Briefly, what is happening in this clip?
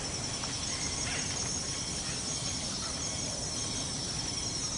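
Tropical forest ambience: a steady high-pitched insect drone.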